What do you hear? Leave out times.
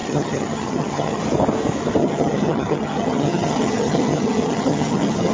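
A vehicle engine running steadily with a continuous rushing noise over it.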